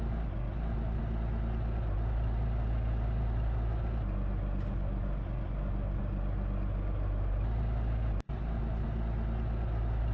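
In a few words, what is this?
engine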